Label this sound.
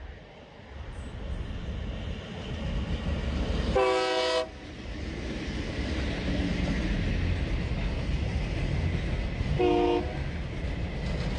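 freight train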